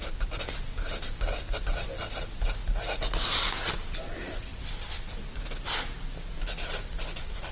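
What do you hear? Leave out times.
Mechanical pencil writing on lined notebook paper: a continuous, irregular scratching of strokes and letters, with a faint steady low hum beneath.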